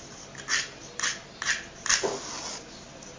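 A safety match struck against the side of its matchbox: four quick scratching strokes about half a second apart, the last one the loudest, with a short flaring hiss as the match catches.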